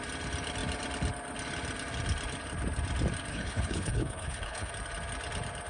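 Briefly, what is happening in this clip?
2006 Honda 8 hp four-stroke outboard, cowl off and freshly serviced, idling steadily in a water test tank.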